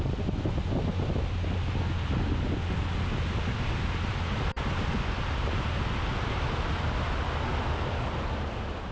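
Wind buffeting the microphone of a bow-mounted camera on a boat under way, with a steady low rumble from the boat and water beneath it. It drops out for an instant about halfway through and fades away near the end.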